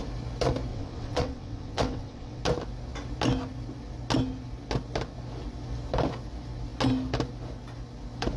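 Air fryer basket held upside down over a plastic food tub and knocked repeatedly to shake the cooked cocktail sausages loose: a dozen or so sharp knocks, about one every two-thirds of a second.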